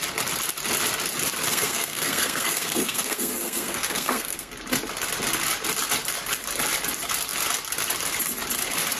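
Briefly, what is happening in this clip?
Plastic bag of frozen French fries crinkling as it is shaken, with the fries clattering into the plastic basket of an Instant Vortex Plus air fryer.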